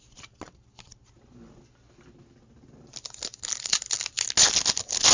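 A hockey card pack's wrapper being torn open and crinkled by hand: a few light clicks, then from about three seconds in a loud run of tearing and crackling.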